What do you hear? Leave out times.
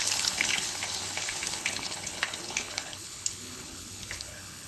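Breaded fish fingers sizzling in hot deep-frying oil.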